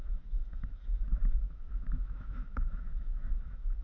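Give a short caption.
Wind buffeting a helmet-mounted action camera's microphone on a fast mountain-bike ride over a dirt trail, with irregular knocks and rattles from the bike going over bumps, and a faint steady whine underneath.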